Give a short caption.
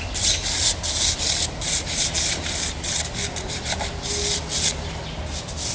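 Dry pastel stick rubbing and scratching across sketchbook paper in short, irregular strokes, with a few faint high bird chirps between them.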